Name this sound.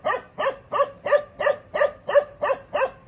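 dog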